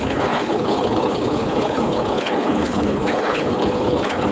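Rack-driven log splitter running steadily as logs are pushed through its splitting wedge, with a few faint knocks.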